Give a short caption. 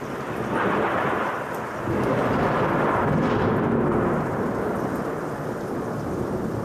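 A long roll of thunder.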